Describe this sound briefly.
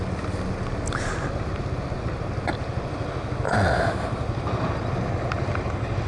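Yamaha Majesty maxi scooter's single-cylinder engine running at low speed as the scooter slows in traffic, a steady low hum under wind noise. A few sharp clicks cut through.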